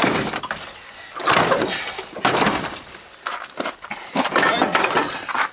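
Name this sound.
metal clatter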